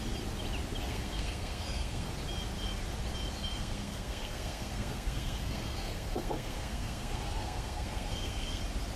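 Birds calling in the background, short high whistled notes repeated every second or so, over a steady low rumble.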